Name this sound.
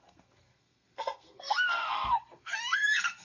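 baby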